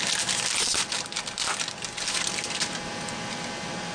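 A trading-card pack wrapper being torn open and crinkled in the hands, a dense crackle with two sharper snaps about one and one-and-a-half seconds in, dying away before three seconds.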